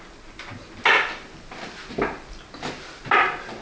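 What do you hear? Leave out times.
Wooden knocks and bumps from a tall plywood panel being set against and pressed onto the side of a flat-pack wardrobe frame, where it is being stuck on with glue. About six separate knocks.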